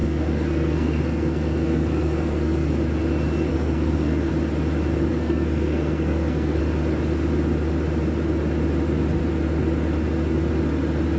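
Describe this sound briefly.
Steady, loud machinery drone: a deep hum with a few steady tones and a mid-pitched hum above it, unchanging throughout, from running equipment on an airport apron.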